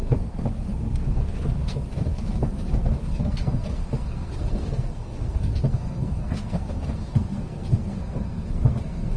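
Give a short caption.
Cab noise of a Sprinter 4x4 motorhome driving slowly over a rough, snow-covered dirt track: a steady low rumble from engine and tyres, with scattered clicks and knocks.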